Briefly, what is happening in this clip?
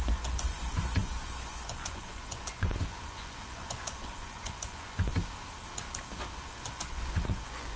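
Computer keyboard and mouse clicks.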